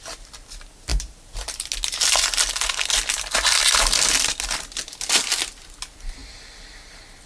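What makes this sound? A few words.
card pack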